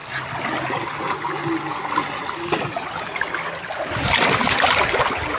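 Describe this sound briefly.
A fast, muddy stream running steadily, with splashing from someone wading through it.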